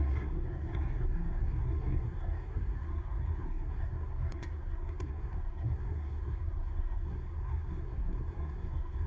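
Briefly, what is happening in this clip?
Dodge Dart drag car's engine idling, a steady, loud low rumble.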